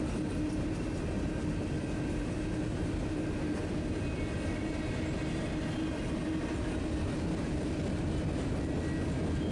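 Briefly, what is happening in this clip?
BNSF double-stack intermodal freight train's well cars rolling past at steady speed: a continuous rumble of steel wheels on rail, with a steady low hum and faint higher tones coming and going.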